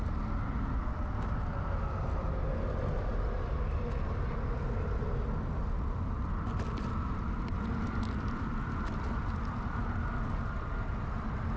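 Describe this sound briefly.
Early-1970s Peugeot UJ-10 ten-speed bicycle being ridden: a steady low rumble of tyres and wind.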